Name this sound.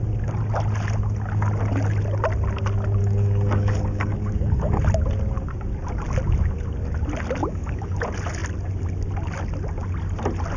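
kayak paddle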